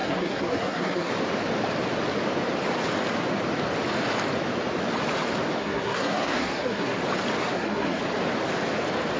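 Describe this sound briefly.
Small waves lapping against and washing over a shelf of beach rock at the water's edge.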